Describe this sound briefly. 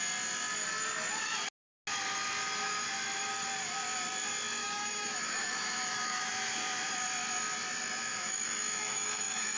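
Blade mSR micro RC helicopter hovering, its small electric motors and trimmed carbon fiber rotor blades making a steady whir whose pitch wavers slightly as the throttle is worked.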